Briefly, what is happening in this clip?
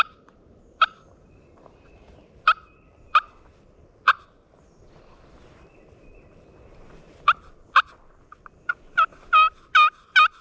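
Hen turkey calling on a hunter's turkey call, used to strike up a gobbler: a few single sharp clucks.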